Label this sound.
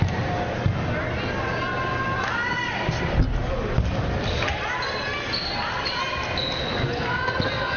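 basketball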